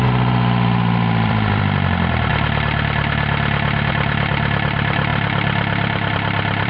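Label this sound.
diesel engine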